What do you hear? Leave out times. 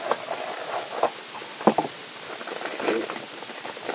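Items and packaging from a subscription box being handled: scattered light rustles and small taps.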